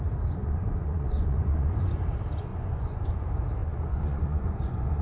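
Thunderstorm wind blowing across the microphone: a steady low rumble.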